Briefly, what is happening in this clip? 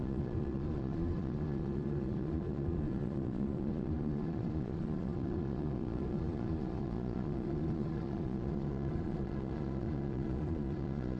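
2007 Suzuki GSX-R 600's inline-four engine running at steady cruising revs on the highway.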